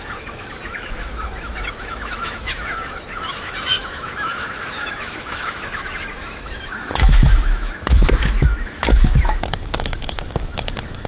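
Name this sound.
birds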